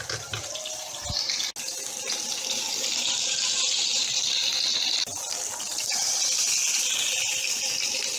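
Ribeye steaks sizzling in a hot pan as they sear standing on their edges: a steady hiss with light crackles, louder from about two seconds in.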